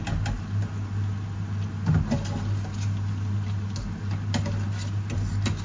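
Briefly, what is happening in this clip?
Metal spoon clinking and tapping against a steel saucepan and a mesh strainer as fried chicken pieces are scooped out of the oil.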